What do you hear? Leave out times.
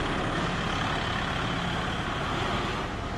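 Kubota MU5501 tractor's four-cylinder diesel engine running steadily as the tractor drives.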